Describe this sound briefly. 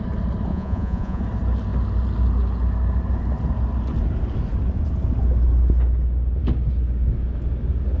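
Boat engines running at idle, a steady low rumble, with some wind on the microphone.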